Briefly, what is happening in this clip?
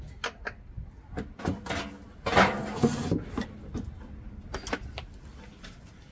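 Knocks and clicks from hard objects being handled.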